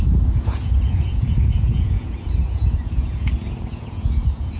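Wind buffeting the microphone: an uneven low rumble that rises and falls in gusts and eases off near the end.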